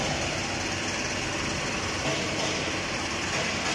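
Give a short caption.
Chocolate depositing production line running: a steady mechanical hum and hiss.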